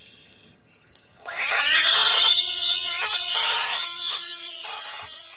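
A Budgett's frog giving its defensive scream: one long, loud, cat-like wail that starts about one and a half seconds in, is broken briefly a few times and cuts off just before the end. A faint rustle comes before it.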